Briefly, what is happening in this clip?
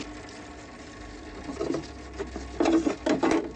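Stiff brush and scouring pad scrubbing rusty steel pulley parts in a parts washer, in quick repeated strokes.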